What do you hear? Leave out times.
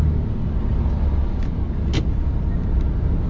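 Steady low rumble of a heavy truck's engine and tyres heard inside the cab while cruising on the highway.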